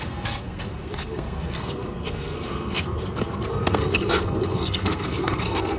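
Sneakers scuffing and shuffling on an asphalt court during boxing footwork, with scattered short slaps of padded boxing gloves.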